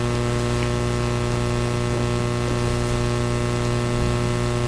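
Steady electrical mains hum, a low buzz with a stack of fainter higher tones above it, unchanging throughout.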